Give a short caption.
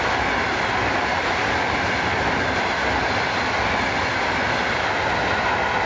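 Electric-hauled passenger trains running past at speed: a loud, steady rush of coach wheels on the rails and air noise.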